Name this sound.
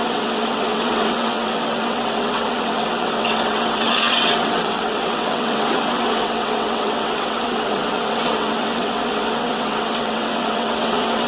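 film projector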